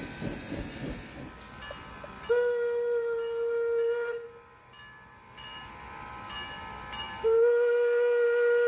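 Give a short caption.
Steam locomotive whistle blowing the grade-crossing signal: long, long, short, long.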